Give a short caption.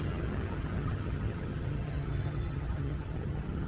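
Steady road traffic noise, a continuous deep rumble with no distinct events.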